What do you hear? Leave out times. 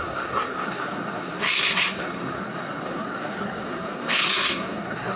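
Acorn woodpecker calling.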